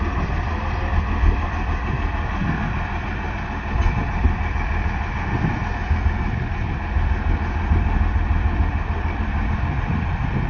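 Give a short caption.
Sterling Acterra crane truck's diesel engine running steadily at idle.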